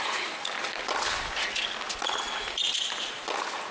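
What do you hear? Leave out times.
Tennis rally on a hard court.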